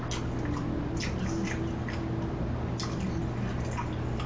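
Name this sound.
chewing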